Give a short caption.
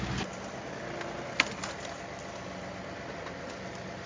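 Tractor-mounted hydraulic pole chainsaw (Limbsaw) cutting through tree limbs, running with a steady whine over the compact tractor's engine.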